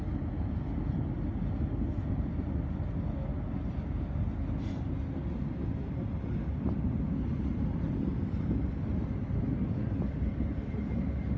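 Steady low rumble with a faint hum running through it, from a ferry's engines heard on deck.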